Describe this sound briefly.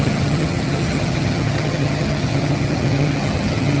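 Big surf breaking and rushing in foam over a rocky shore: a steady, continuous roar with a heavy low rumble.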